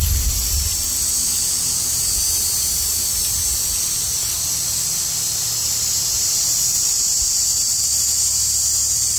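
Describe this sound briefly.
Steady, high-pitched chorus of insects droning without a break.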